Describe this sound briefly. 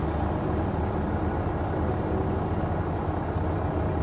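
CAT 966H wheel loader's diesel engine working hard while loading a truck trailer.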